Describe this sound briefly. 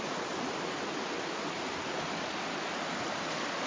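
Fast-flowing stream rushing over rocks, a steady unbroken rush of white water.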